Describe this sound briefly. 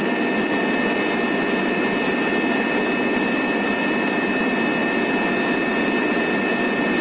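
Helicopter cabin noise in level flight: steady turbine-engine and rotor noise with a constant high whine running through it, heard from inside the cabin.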